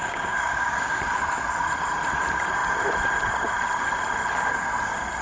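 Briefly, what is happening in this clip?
Night chorus of calling insects and frogs.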